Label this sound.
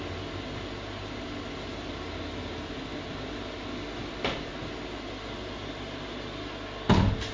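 hum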